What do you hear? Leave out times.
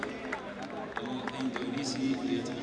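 Stadium ambience of many indistinct voices talking at once, with a few short sharp clicks scattered through it.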